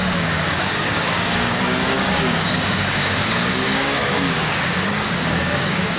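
Floodwater rushing steadily through a street, with scooter and motorbike engines revving up and down as the bikes are ridden and pushed through the deep water.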